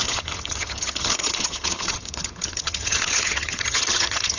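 Holographic foil pouch crinkling and rustling as hands pull it open, a steady stream of irregular crackles.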